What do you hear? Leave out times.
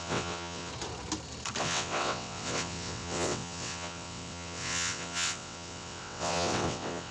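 Scattered light clicks and knocks of hand work on a washing machine.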